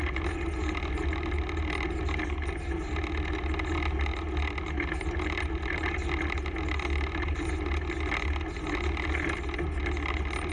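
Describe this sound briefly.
Honda ATV's engine running at a steady pace while riding a dirt trail, with no big revs.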